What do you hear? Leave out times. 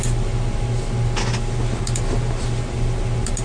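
Computer mouse clicks.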